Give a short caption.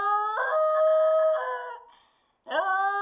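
Jack Russell terrier howling while left home alone.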